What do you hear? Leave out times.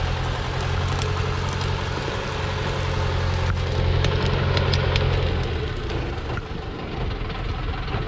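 Diesel engine of a Thaco truck overloaded with acacia logs, running under load as it moves over rough ground.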